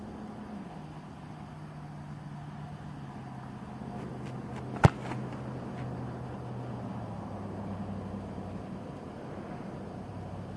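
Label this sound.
football kick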